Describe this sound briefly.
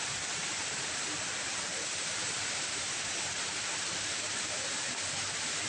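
Steady rushing hiss of the HSBC Rain Vortex, a tall indoor waterfall pouring from the roof into its pool, with a faint murmur of voices underneath.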